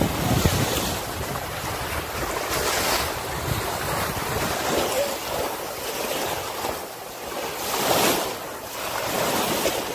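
Small waves washing up on a sandy beach, the surf rising and falling, with wind buffeting the microphone.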